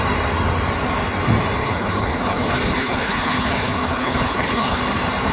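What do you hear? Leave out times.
Steady jet aircraft noise across an airport apron, a constant rush with faint high whining tones.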